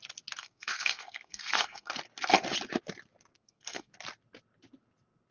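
Foil wrapper of an Upper Deck Artifacts hockey card pack crinkling and tearing as hands open it: dense crackling for about three seconds, then a few lighter rustles and clicks.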